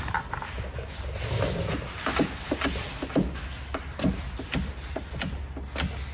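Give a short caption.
Wet protective film being squeegeed and pressed down onto a vehicle's rear gate panel: many short squeaks and taps, unevenly spaced, as the tool and hand work across the film.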